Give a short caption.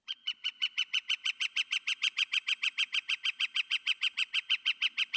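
Recorded northern flicker long call.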